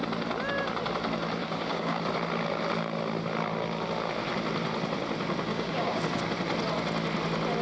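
UH-1 Huey helicopter hovering, its turbine and main rotor running steadily with a rapid, even beat from the blades.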